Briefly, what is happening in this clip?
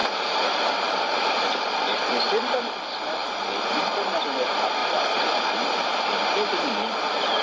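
Weak shortwave AM broadcast of Voice of Indonesia's Spanish service received on a Sony ICF-2001D tuned to 9525.9 kHz, heard through the receiver's speaker: steady static hiss with faint speech coming through the noise.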